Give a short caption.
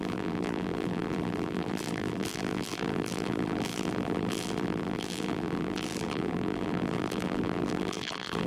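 Hand tools clicking and clinking on the cylinder head of a 2.0 TDI diesel engine as a ratchet and wrench take out one fitting and screw in a compression tester's adapter, with a few sharper metal knocks. A steady low hum sits underneath.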